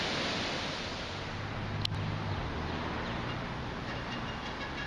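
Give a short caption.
Swollen, flash-flooded river rushing below a bridge: a loud, steady roar of water.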